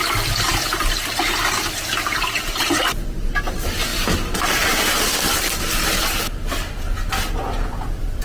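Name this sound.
tap water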